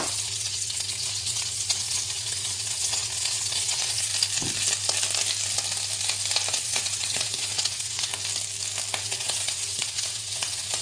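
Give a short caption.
Butter melting and sizzling in a nonstick frying pan, pushed around with a silicone spatula.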